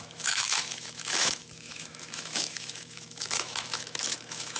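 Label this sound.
plastic wrap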